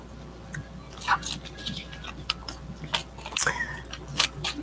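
Paper and card stock being handled: soft rustles and small scattered clicks and taps, with one sharper click about three and a half seconds in.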